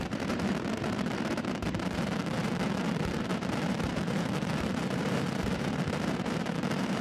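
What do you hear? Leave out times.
Dense fireworks barrage: aerial shells and mines bursting in such quick succession that the bangs run together into a continuous rumble, with crackle on top.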